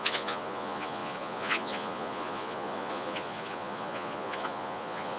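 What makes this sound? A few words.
outdoor ambience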